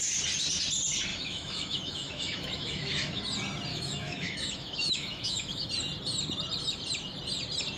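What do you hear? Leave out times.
Two-week-old domestic chicks peeping.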